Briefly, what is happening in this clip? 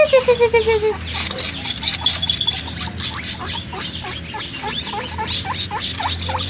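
Guinea pigs squealing.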